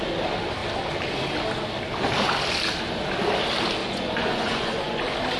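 Floodwater sloshing and splashing on a flooded ward floor over a steady rushing background, with louder swells a little over two seconds in and again around three and a half seconds.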